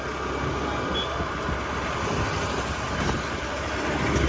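Steady engine and road noise from riding a motorbike or scooter along a town street, with the sound of passing traffic.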